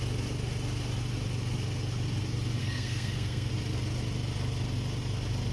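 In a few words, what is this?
motorcycle engine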